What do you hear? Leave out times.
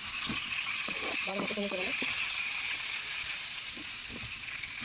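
Diced potatoes sizzling steadily in hot oil in a kadai, with a metal ladle clicking and scraping against the pan now and then as they are stirred.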